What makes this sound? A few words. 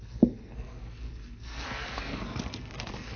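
sloshing water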